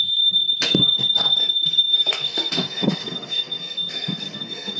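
Smoke alarm sounding a steady high-pitched tone from another room, the test of how far through the house it can be heard. Over it, loud rustling and clatter of the phone being carried, with sharp knocks about half a second in and again about three seconds in.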